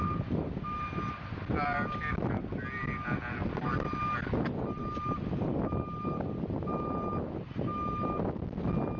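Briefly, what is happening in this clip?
A hi-rail truck's reversing alarm beeping steadily at a single pitch, over the truck's engine and gusts of wind buffeting the microphone.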